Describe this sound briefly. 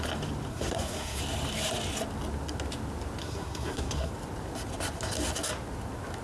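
Hand-stitching leather: a needle and thread drawn through the stitching holes, heard as irregular small clicks and short scratchy rasps.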